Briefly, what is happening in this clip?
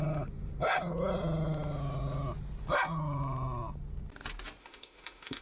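Wire-haired terrier howling in a series of long, wavering notes, over the low rumble of a moving car.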